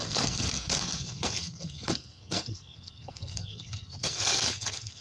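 Banana leaves rustling and crackling as they are handled and laid over a covered pile. The crackles come irregularly, with a longer rustle near the end.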